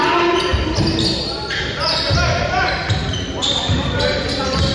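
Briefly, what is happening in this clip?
Basketball game sounds in a large gymnasium: a ball bouncing on the wooden court amid indistinct shouting and chatter from players and spectators, all echoing in the hall.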